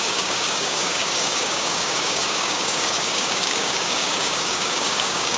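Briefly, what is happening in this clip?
Steady rain, an even hiss of falling rain that holds at one level throughout.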